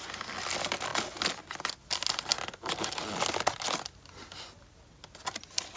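Hands scratching, rustling and crinkling at a sealed hockey card box while struggling to get it open, with a quieter lull a little past halfway.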